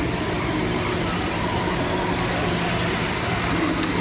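Kärcher ride-on floor scrubber-dryer running with a steady motor hum.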